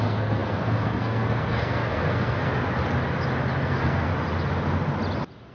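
City transit bus's diesel engine running loudly amid street traffic noise, with a steady low hum. It cuts off abruptly about five seconds in, leaving a much quieter outdoor background.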